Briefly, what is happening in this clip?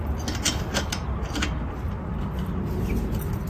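Irregular light clicks and clinks of tire-changing tools being handled and worked, over a steady low rumble.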